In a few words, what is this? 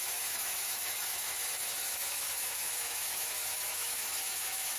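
sawmill machinery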